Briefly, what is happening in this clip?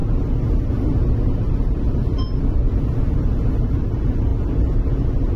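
Steady low road and engine noise inside a car's cabin at highway speed.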